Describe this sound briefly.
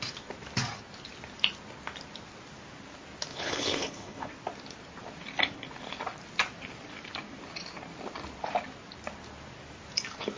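Someone eating instant noodles in spicy soup: chewing and many short clicks of a spoon and fork against a stainless steel tray, with a few longer, louder slurps of noodles and soup.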